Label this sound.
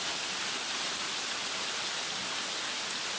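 waterfall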